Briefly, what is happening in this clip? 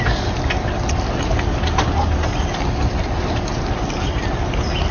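Pit bull puppy chewing and gnawing a piece of raw chicken held in a hand: irregular clicks and smacks of teeth on meat and bone, over a steady low background rumble.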